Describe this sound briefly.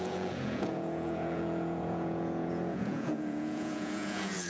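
Race car engines running hard on the straight, several cars heard at once; the engine note drops sharply a few times at gear changes, with another car accelerating.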